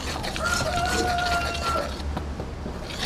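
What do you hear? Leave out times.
Wire whisk stirring dry rice flour and baking powder in a stainless steel bowl: a steady scraping rustle with small clicks of the wires against the metal.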